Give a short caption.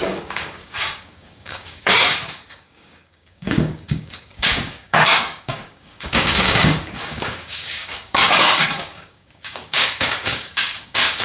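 A deck of cards being shuffled by hand.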